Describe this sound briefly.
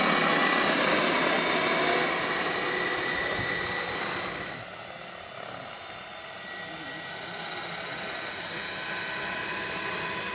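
Radio-controlled model helicopters flying: a steady high whine from the drive and a whoosh of the rotor blades.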